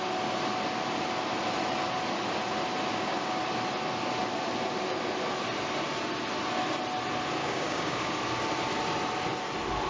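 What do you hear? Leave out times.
Fish-pump system's electric pump motors and processing-line machinery running together: a steady, loud drone with a few steady humming tones through it.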